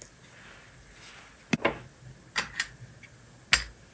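A few soft clicks and knocks of small pencil sharpeners being set down on a wooden tabletop, the last one a heavier knock, over near silence.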